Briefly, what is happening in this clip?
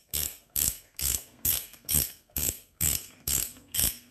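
Socket ratchet wrench with an extension being swung back and forth on a bolt, its pawl clicking.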